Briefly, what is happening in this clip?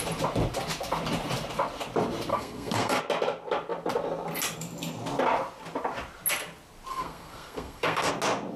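Foosball in play: the ball cracking off the plastic men and the table's walls, with the rods sliding and rattling and the men clattering as they are jerked and spun. The knocks come fast and irregular, some much louder than others.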